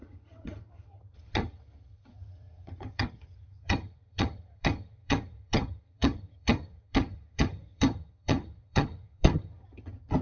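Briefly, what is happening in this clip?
Hammer striking the back of a hatchet, driving its blade through corrugated galvanized tin roofing to cut a hole.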